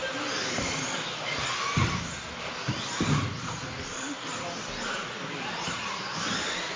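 Several 1/10-scale electric 2WD off-road RC buggies racing, their motors whining up and down in pitch over one another as they accelerate and brake, with a few short low thuds.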